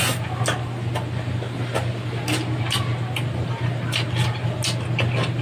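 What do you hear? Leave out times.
Close-up eating sounds.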